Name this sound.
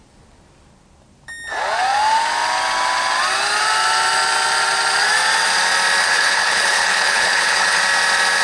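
electric drill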